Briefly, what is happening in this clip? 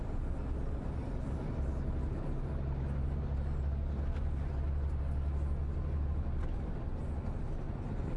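Cab interior of a MAN truck on the move: the diesel engine drones steadily under continuous road and tyre noise.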